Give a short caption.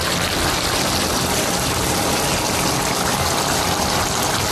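Pork menudo stew simmering in its pan: a steady, even hiss of bubbling sauce.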